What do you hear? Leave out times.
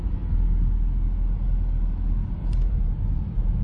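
A car driving: a steady low rumble of engine and road noise.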